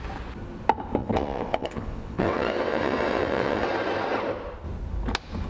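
A few sharp clicks and knocks of a metal portafilter being handled, then an espresso grinder runs steadily for about two seconds, grinding coffee beans into the portafilter, and stops.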